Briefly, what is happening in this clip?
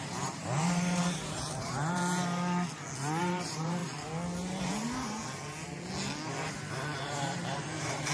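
Several remote-control 2WD buggies racing on a dirt track, their motors whining in overlapping pitches that rise and fall as the cars accelerate and brake. A steady low hum runs underneath.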